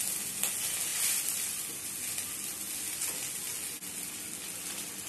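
Oil sizzling under a panful of curry leaves, mint and coriander being fried in a stainless-steel kadai, with a few light scrapes and knocks of a wooden spatula in the first half. The greens are now well fried.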